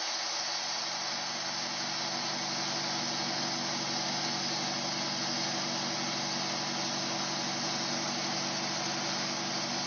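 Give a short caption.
A TM13G cleaning machine's engine runs steadily.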